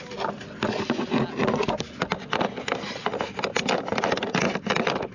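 Skateboard truck being worked into a Qwik Trucks quick-release baseplate by hand: a quick run of metal clicks, knocks and scrapes as the truck is pushed and seated in the mount.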